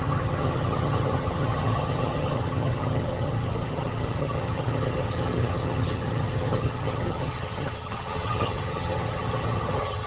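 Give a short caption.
Diesel-hauled passenger train running past.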